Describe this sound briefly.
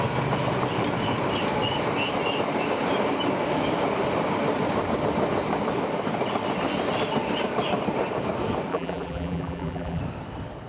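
Class 70 GE PowerHaul V16 diesel locomotive passing under power with a steady high whine over its engine note.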